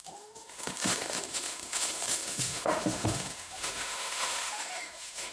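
Cellophane shrink-wrap being torn and crumpled off a cardboard box: a run of dense crinkling and crackling, with one sharp snap about three seconds in.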